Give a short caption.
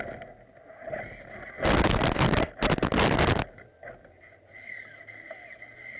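Remote-control 4x4 truck's electric motor and drivetrain running in short, loud, irregular bursts as the throttle is blipped, heard close up through the body-mounted camera, harsh and distorted.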